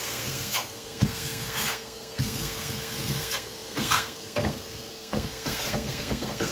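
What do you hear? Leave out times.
Canister vacuum cleaner running with a steady hum and hiss, with irregular knocks and rattles as the hose nozzle is worked around crates and the carpet.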